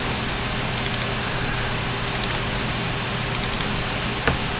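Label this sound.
computer mouse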